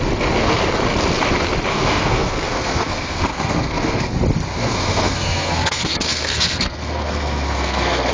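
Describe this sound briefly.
Wind rushing and buffeting over the microphone of a handheld camera carried by a skier going fast downhill.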